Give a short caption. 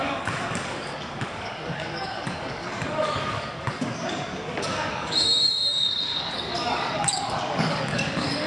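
Indoor basketball game in a large, echoing gym: players' and onlookers' voices and shouts overlapping, basketballs bouncing on the hardwood floor, and a few short high-pitched squeaks.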